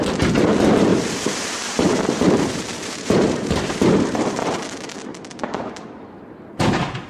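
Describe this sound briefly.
Fireworks display: a rapid, continuous barrage of bangs and crackling from aerial shells and rising sparkling tails.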